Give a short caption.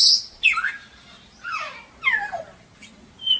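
African grey parrots calling.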